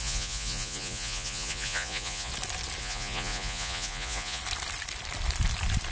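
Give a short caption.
Eggs and chopped vegetables frying in hot oil in a small wok, a steady sizzle, as eggs are cracked into the pan.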